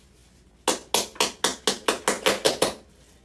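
A series of sharp taps or knocks on a hard surface: three at the start, then after a pause a quick run of about a dozen, roughly five a second.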